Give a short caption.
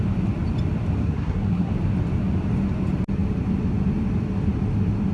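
Steady cabin noise of a Boeing 787-9 airliner in cruise: an even, low rumble of engines and airflow heard from a passenger seat.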